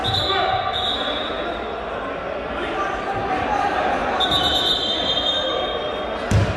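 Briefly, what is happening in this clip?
Futsal ball being kicked and thudding on a hardwood gym floor amid the voices of players and spectators, echoing in a large gymnasium.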